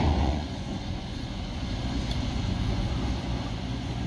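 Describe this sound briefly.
JCB backhoe loader's diesel engine running under load, its pitch rising and falling as the machine works, with several sharp clanks and thuds from the bucket and earth.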